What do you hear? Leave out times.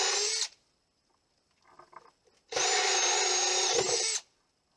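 Cordless drill spinning a hole saw into a wooden board: short bursts on the trigger.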